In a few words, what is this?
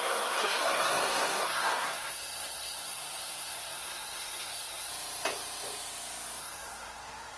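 plasma cutter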